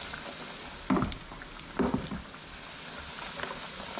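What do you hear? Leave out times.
Batter-coated chicken wings deep-frying in hot oil, sizzling steadily, with a few short sharp knocks.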